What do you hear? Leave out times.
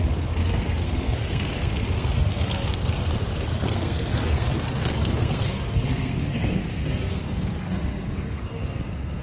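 Steady low rumble of wind buffeting the microphone outdoors, uneven and without distinct events.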